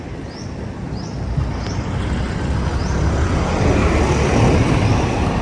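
A vehicle passes on the street, its tyre and engine noise swelling over the second half and loudest near the end. Earlier, a bird repeats a short high chirp about twice a second.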